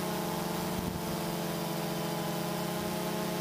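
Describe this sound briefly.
DJI Phantom 2 quadcopter's motors and propellers humming steadily, heard from the GoPro camera on the drone itself.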